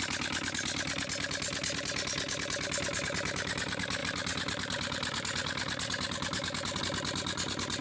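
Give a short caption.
An engine running steadily at an even speed, with a rapid, regular beat.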